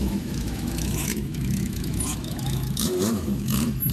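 Classic air-cooled inline-four motorcycles, including a Kawasaki KZ1000 and a Honda CB750 Four, running with a steady low exhaust note and brief throttle blips as they pull away at walking pace.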